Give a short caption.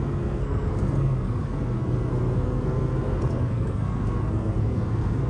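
2006 Mazda Miata's 2.0-litre MZR inline-four pulling hard under acceleration with the manual gearbox.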